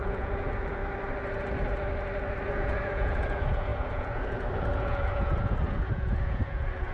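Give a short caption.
Ariel Rider D-Class dual-hub-motor e-bike riding along a paved road: a steady whine from the motors and fat tyres that drifts slightly in pitch with speed, over a low rumble of wind on the microphone.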